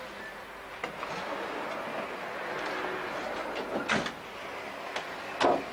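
Electric locomotive and coaches rolling over station points, with a steady rumble broken by a few sharp metallic clanks. The loudest clank comes about five and a half seconds in.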